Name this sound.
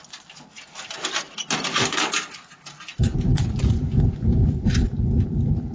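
wood stove fire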